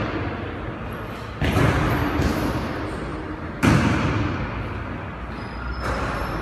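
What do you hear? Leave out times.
Basketball thuds and slaps as the ball is passed, caught, shot and bounced on a hardwood floor, echoing in a large gym.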